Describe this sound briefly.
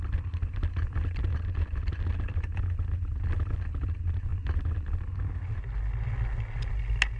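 Mountain bike riding a leaf-covered dirt trail, heard through an action camera: a steady low rumble of wind and ride vibration on the microphone.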